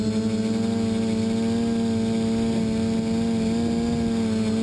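Quadcopter's four brushless motors and propellers holding a hover, a loud, steady buzzing hum with a clear pitch, heard up close through the GoPro mounted on the frame.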